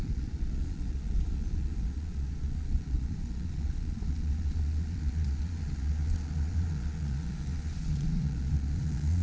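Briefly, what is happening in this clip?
Street traffic: a steady low rumble.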